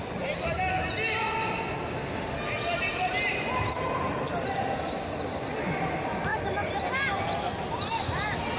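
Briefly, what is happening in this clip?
Basketball game sounds on a hardwood court: the ball bouncing as it is dribbled, with many short squeaks of players' sneakers, under voices of players and spectators.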